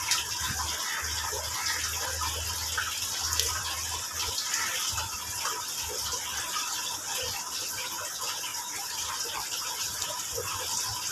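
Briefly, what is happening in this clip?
A steady, even hiss of water, with faint scattered clicks.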